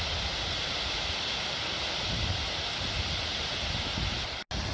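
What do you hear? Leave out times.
Waterfall spilling over a wide stone ledge into a pool.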